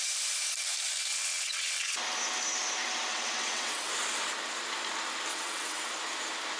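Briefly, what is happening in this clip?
Steady running noise of a Shinkansen bullet train heard from inside the cabin, a hiss with a faint hum, cut between two clips; the first is brighter, with faint ticks.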